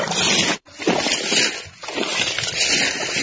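Close rustling and crinkling noise, with a sudden brief dropout to silence about half a second in.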